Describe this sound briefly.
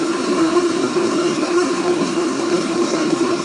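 Steady mechanical hum of a running motor, with a constant whine held at an even pitch and no change in speed.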